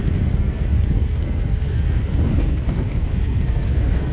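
Moving vehicle driving on a road: a steady low rumble with wind buffeting the microphone.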